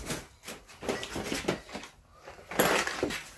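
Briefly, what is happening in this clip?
Harbor Freight plastic parts storage cases being slid into the wooden slots of a shelf rack: repeated irregular scrapes, clacks and knocks of plastic against wood.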